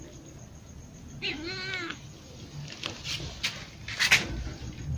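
A cat meows once, a short call under a second long, about one and a half seconds in. A few soft clicks and a brief rustle follow, the loudest near the end.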